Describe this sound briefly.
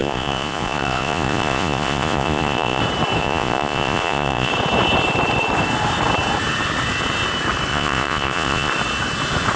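Road and wind noise from vehicles moving at speed in a police-escorted convoy.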